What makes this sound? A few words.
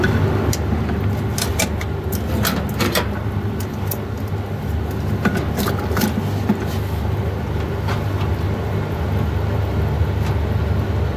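cooking pot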